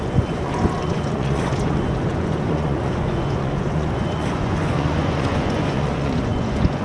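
Low, steady hum of an approaching RoRo cargo ship's engines heard across the water, with wind noise on the microphone. There are two small knocks about half a second in.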